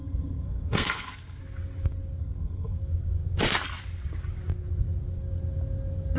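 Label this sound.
rifle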